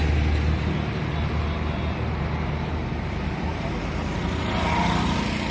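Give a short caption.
Roadside traffic noise: a steady low rumble under a continuous hiss of road sound.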